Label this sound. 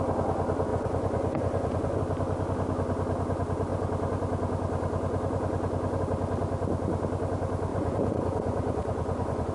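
motorcycle engine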